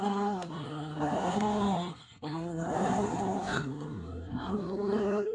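Small dog growling and grumbling in long, wavering, pitched complaints, in three stretches with short breaks, ending in a rising whine-like note near the end: an annoyed, squabbling growl aimed at another dog.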